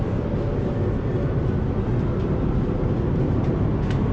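Steady low rumbling background noise inside the aircraft cabin, with a few faint ticks and one sharp click about four seconds in.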